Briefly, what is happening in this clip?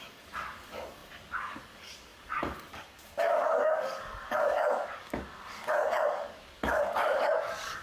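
Staffordshire Bull Terrier barking repeatedly.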